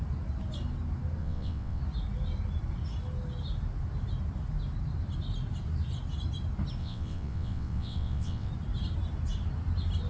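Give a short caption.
Small birds chirping and twittering.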